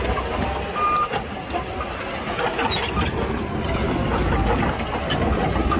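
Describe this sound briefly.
Diesel engines of heavy earthmoving machinery running, their rumble rising and falling, with scattered clanks.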